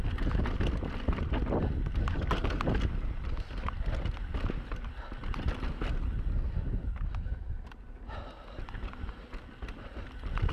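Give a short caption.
Mountain bike riding fast down a dirt trail: wind buffeting the microphone over tyre roar and the bike rattling and knocking over rough ground.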